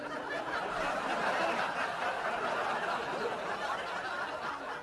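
Sitcom studio audience laughing, easing off near the end.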